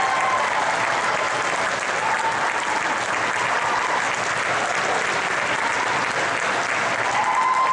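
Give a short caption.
Concert audience applauding steadily.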